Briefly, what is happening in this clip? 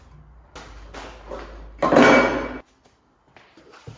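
A cut-out sheet-metal car-body panel handled and wiped with a rag on a metal workbench: a string of irregular knocks, clanks and scrapes.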